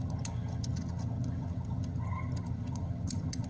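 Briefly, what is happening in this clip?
Irregular small metallic clicks and scrapes of a snake rake being raked in the keyway of a dimple padlock against its pins, with a tension wrench holding turning pressure on the core. The clicks sit over a steady low hum.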